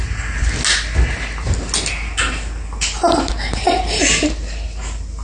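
Scattered light clicks and knocks of a small child handling a black plastic selfie-stick tripod, with a couple of brief child vocal sounds about three and three and a half seconds in.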